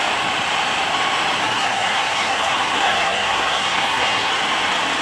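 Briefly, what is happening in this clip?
Diesel semi-truck tractor hauling a shipping container at crawling speed.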